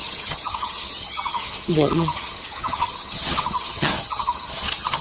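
An animal calls over and over in short stuttering groups of three or four quick notes, about one group every half second. A brief low voice-like sound comes about two seconds in, with faint clicks of the sack and soil being handled.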